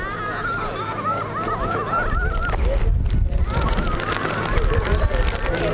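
A flock of waterbirds honking over and over in quick, wavering calls, with a short break about two and a half seconds in.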